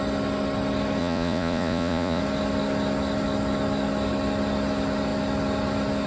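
A steady mechanical hum with several held low tones over an even background noise, unchanging throughout.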